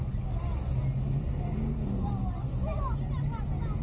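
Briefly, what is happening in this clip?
Several vintage car engines idling with a steady low rumble, under scattered distant chatter of voices.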